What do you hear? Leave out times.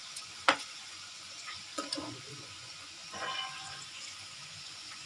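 Batter-coated cauliflower florets frying in hot oil in a pan, a steady sizzle.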